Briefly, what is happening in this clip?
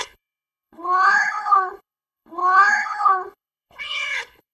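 Recorded domestic cat meows played one after another from a cat-sound app.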